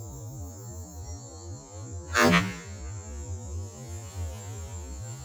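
A faint, steady low hum with one sharp, loud knock about two seconds in that rings briefly.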